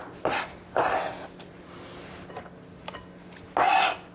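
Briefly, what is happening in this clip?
Chef's knife chopping an onion on a wooden cutting board.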